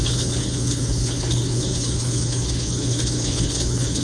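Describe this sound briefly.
Steady kitchen background noise: a low hum under an even hiss, with faint clicks and rattles of a plastic food container being handled.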